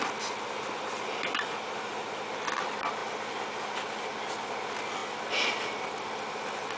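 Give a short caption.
A small dog pawing and mouthing a giant tennis-ball-style toy ball: a few short scrapes and clicks of claws and teeth on the ball.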